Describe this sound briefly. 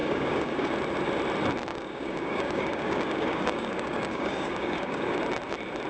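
A car driving at steady speed.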